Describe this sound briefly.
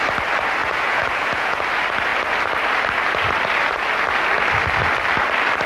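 Studio audience applauding, a long, even round of clapping that keeps going without a break.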